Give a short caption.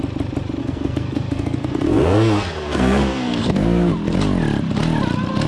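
Trials motorcycle engine running at low speed and blipped in short bursts of throttle while the bike is ridden slowly over rocks.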